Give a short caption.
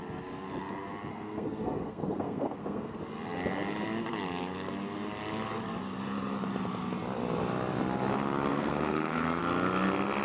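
Several pit bikes' small single-cylinder engines revving hard. The pitch climbs with each gear and drops back again and again as the bikes accelerate, shift up and pass by, with more than one engine heard at once.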